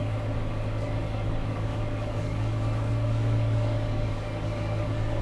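Massey Ferguson MF6713's 132-horsepower four-cylinder diesel engine running with a steady low drone as the tractor drives along, heard from inside the cab.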